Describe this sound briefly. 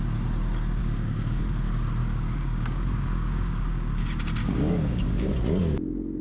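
Superbike engine running at road speed with wind rush over the helmet camera.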